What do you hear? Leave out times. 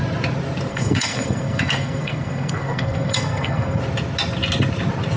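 Irregular light clicks and taps of metal parts and hand tools being handled, with a few brighter ringing metallic clinks, over a low steady hum.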